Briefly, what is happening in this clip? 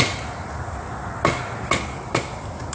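A wooden club striking the back of a froe blade to split firewood into kindling, in sharp wooden knocks.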